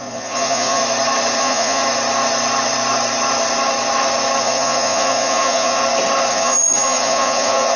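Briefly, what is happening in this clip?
Electric roller-shutter motor running and driving the shutter down through its chain and sprocket.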